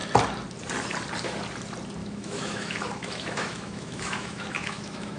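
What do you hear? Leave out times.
Hands squishing and turning raw venison chunks in a liquid marinade in a stainless steel bowl: faint, irregular wet squelching.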